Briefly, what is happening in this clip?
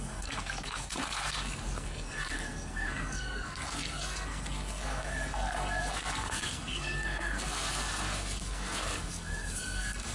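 Small birds chirping over and over in short arching calls.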